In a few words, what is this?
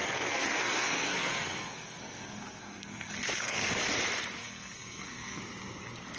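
sea waves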